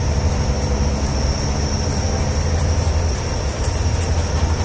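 Insects chirring steadily in one high, unbroken band, with a low rumble underneath.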